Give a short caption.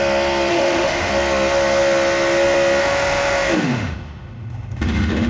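Pickup truck engine at full throttle pulling a weight-transfer sled.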